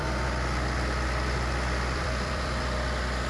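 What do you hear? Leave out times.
Diesel engine of an Atlas Copco XAS 186 portable air compressor running steadily, a low even drone under a broad hiss.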